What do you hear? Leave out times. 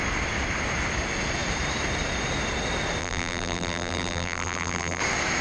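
Steady rushing road and wind noise from a moving car: tyres on the road and air rushing past.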